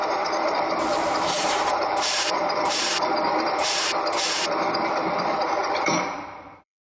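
A steady drone with five short bursts of spray-like hiss between about a half and four and a half seconds in. A sharp click comes about five and a half seconds in, then everything fades to silence.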